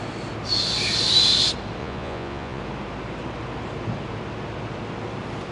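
A hiss lasting about a second, starting about half a second in, with a thin high whistling tone running through it, over a steady low room hum.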